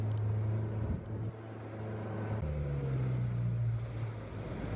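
Outboard motor running steadily as the boat moves through choppy water, with water rushing and splashing past the hull. About halfway through, the engine note shifts to a slightly different pitch.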